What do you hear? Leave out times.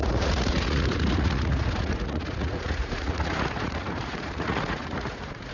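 Wind buffeting the microphone from a moving car's open window.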